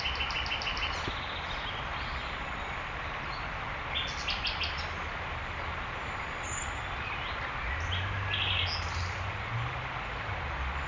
Rte de l'École du Tremblay, La Motte-Servolex, France - Près de la Leysse
Entre la Leysse et l'Avenue Verte. Un rossignol chante sous un grand platane.